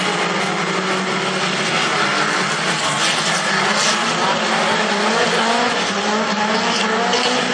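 Several standard-class autocross cars racing together on a dirt track, their engines revving and changing pitch as they accelerate and lift. Their notes overlap and rise and fall, with a few short sharp clicks among them.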